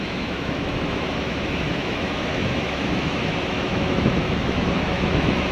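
Strong storm wind blowing steadily, buffeting the microphone.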